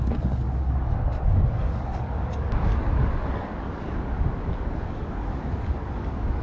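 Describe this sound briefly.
Strong wind buffeting the microphone with a steady low rumble, while the fabric of a Clam ice-fishing tent rustles and flaps in it.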